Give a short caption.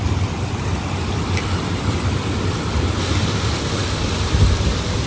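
Water pouring over a river check dam and rushing among the rocks below it: a steady rushing noise, with a few sharp clicks and knocks scattered through it.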